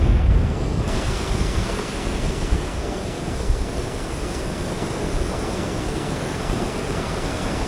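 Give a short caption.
Sea surf washing steadily onto a beach.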